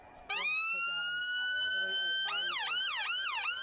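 UK ambulance siren sounding very loud at close range: it cuts in suddenly with a long held tone that rises slightly, then switches about halfway through to a fast up-and-down yelp, about three sweeps a second.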